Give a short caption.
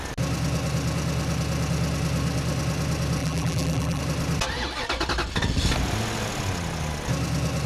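Tractor diesel engine idling steadily, a low even chug.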